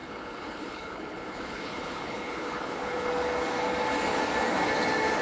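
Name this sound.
freight train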